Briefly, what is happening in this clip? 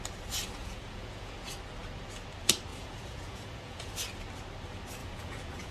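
Tarot cards dealt one at a time from a deck onto a tabletop: faint snaps and slaps of card on card and on the table.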